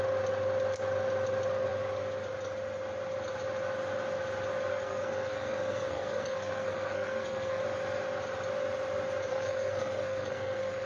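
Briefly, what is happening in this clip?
Strong Simplex Millennium 35mm film projector running: a steady mechanical whir with a strong held tone over a low hum.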